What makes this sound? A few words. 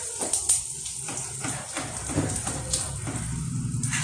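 spoon and bowl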